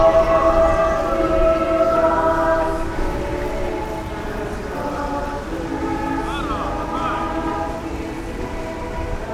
Prva gimnazija, Maribor, Slovenia - school choir, fountain, swallows, passers-by, cars
10 May, 11:15